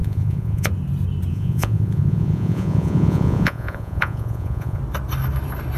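Small, sharp metallic clicks and taps as the steel crankshaft timing sprocket is handled and slid onto the crankshaft against the new seal: three single clicks about a second apart, then a quicker cluster in the second half, over a low steady hum.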